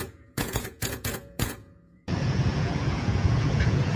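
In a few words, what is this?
traffic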